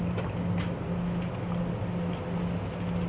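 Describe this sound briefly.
Bus engine and road noise heard from inside the moving cabin.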